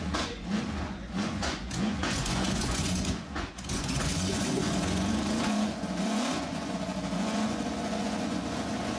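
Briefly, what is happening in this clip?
Mercedes W196R's 2.5-litre straight-eight racing engine warming up from cold.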